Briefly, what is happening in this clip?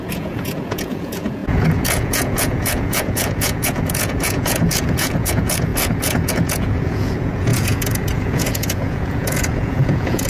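Hand socket ratchet clicking in quick runs as it tightens the mounting nuts of a replacement dryer blower motor.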